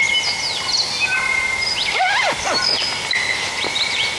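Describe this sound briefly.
Several birds singing: clear held whistles and short chirps.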